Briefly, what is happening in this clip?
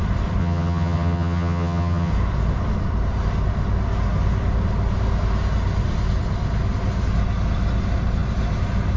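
DAF XF truck driving along, its diesel engine running at a steady note under the rumble of road noise.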